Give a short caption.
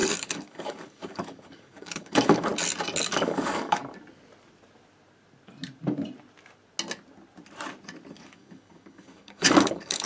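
Ratchet wrench clicking in several bursts as it turns an eccentric stud extractor to back the cylinder studs out of a moped engine case.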